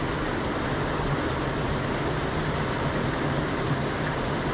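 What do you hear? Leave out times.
Mountain stream water running and splashing over rocks in a steady rush.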